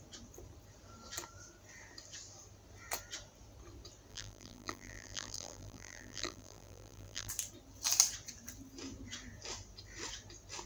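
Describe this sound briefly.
Close-miked eating by hand: chewing and biting of puri, potato curry and raw green chilli, with wet mouth sounds and many short sharp clicks and crunches.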